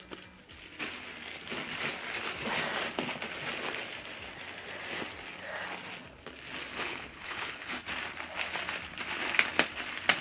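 Clear plastic poly bag crinkling and rustling as hands handle the backpack wrapped inside it, with a few sharper crackles near the end.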